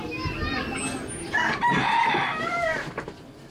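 A rooster crowing in the background, one arching call about one and a half seconds in, fainter than the nearby speech, with weaker scattered calls before it.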